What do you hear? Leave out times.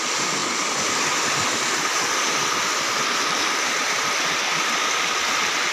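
Muddy flash-flood water rushing steadily over sandy ground, a continuous rushing noise.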